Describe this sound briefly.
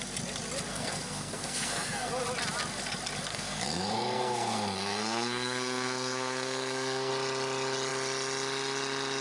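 Portable fire pump engine running.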